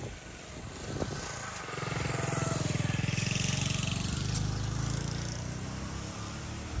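A motor vehicle's engine passing close by: it comes in about two seconds in, is loudest for a couple of seconds, then slowly fades away.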